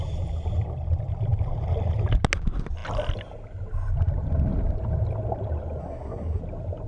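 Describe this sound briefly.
Underwater sound of a scuba diver finning along.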